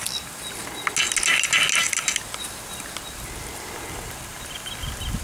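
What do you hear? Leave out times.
Vervet monkey picking at acacia bark with its fingers to get at the gum.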